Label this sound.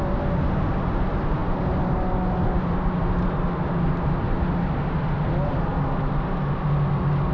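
car engine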